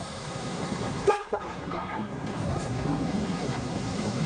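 Diesel shunting locomotive's horn sounding one short single-note toot, about a second long, a little over a second in.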